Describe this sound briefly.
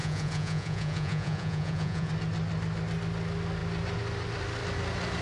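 Pro stock pulling tractor's turbocharged diesel engine at full throttle under load.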